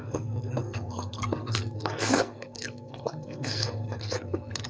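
Close-miked mouth sounds of a person eating fried instant noodles: wet chewing with small clicks. There is a louder noisy slurp a little past two seconds in and a softer one near four seconds.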